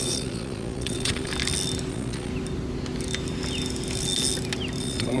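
Light, irregular mechanical clicks and ticks over a steady low hum.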